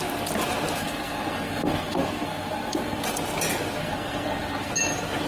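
A metal fork or tongs knocking against an air fryer's nonstick basket while chicken thighs are turned, giving a few sharp clinks about one and a half, two and a half and four and a half seconds in, the last one ringing briefly, over a steady low hum.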